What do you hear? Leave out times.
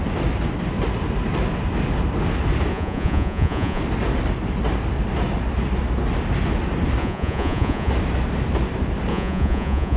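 An R188 7 train rolling along the elevated steel structure: a steady loud rumble with fast clickety-clack of wheels over the rails.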